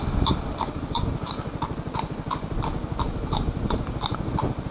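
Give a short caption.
Yamaha Xmax 300's single-cylinder engine running at low speed, a low rumble.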